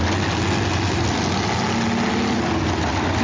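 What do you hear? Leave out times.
Several full-size demolition derby cars' engines running together in a steady, loud din, with occasional revving.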